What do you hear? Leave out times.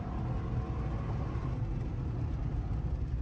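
2017 Chevy Tahoe's V8 engine and road rumble heard from inside the cabin as the truck accelerates.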